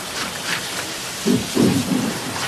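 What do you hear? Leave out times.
Tap water running and splashing onto a plastic mesh basket while gloved hands rub and rinse chopped seafood in it.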